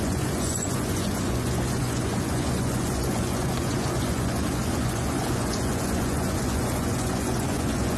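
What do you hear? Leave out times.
Water spray falling like heavy rain onto an LED display cabinet and the wet concrete around it in a waterproof test: a steady, even hiss of splashing water.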